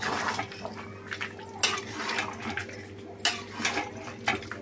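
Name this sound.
spatula in pan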